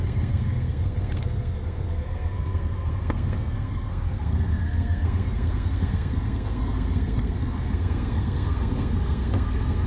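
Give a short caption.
Can-Am Outlander 570 ATV's V-twin engine running as the quad rides along a forest trail, a steady low rumble with a thin whine that rises and falls in pitch as the speed changes.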